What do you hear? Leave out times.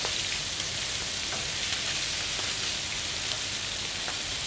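Pork-belly-wrapped freeze-dried tofu rolls sizzling steadily in hot oil in a frying pan as they brown.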